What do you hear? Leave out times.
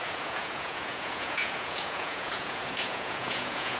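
Cut-open lithium polymer (LiPo) pouch cell fizzing under 50% nitric acid: a steady hiss with scattered crackles and pops.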